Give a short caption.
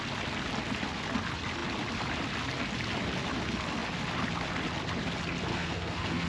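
Water spilling and splashing from a tiled fountain into its basin, a steady rushing noise.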